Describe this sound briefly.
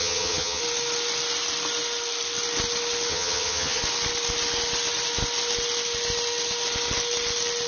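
Upright vacuum cleaner running steadily with a constant humming whine, pushed back and forth over carpet, with many small crunches and crackles as scattered debris is sucked up.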